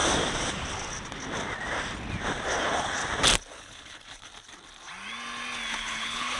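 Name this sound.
model airplane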